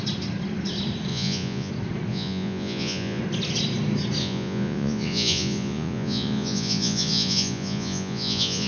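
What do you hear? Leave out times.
Small birds chirping in short, high, repeated chirps throughout, over a faint steady low hum.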